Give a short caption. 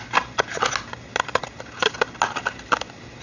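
Plastic casing of a JBL Go Bluetooth speaker being pried and pulled apart by hand: a long run of sharp plastic clicks, creaks and crackles.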